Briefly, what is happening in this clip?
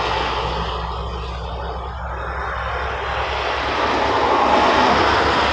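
Vehicles passing on a wet road, their tyres hissing through the water over a low engine hum.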